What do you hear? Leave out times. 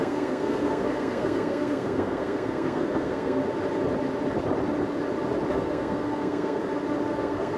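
CBTU Série 900 electric multiple unit running at steady speed: rumbling wheel and track noise with a steady hum of unchanging pitch from the train's electrical equipment, and scattered clicks of the wheels over the rails.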